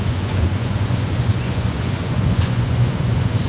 Spring morning atmosphere
When I got up relatively early last Sunday, I took the chance to record the morning soundscape as well....
spring, mood, birds, bird, morning, nature, calm, field-recording, peaceful